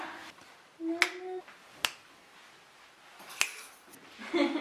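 A few isolated sharp clicks, the loudest about a second in, with a short hummed voice sound at the same time and again near the end.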